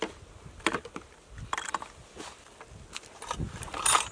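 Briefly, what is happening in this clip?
A plastic chainsaw fuel can being handled: a series of clicks and knocks from its caps and spout, and boots crunching in snow, as it is lifted and tipped to refuel the chainsaw.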